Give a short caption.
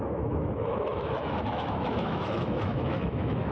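Jet aircraft flying a display pass overhead.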